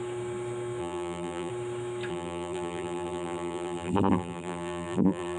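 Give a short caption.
Steady electrical mains hum, one unchanging tone over a low buzz.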